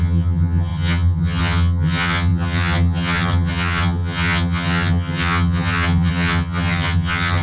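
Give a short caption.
Hands folding and rounding pizza dough on a floured wooden board.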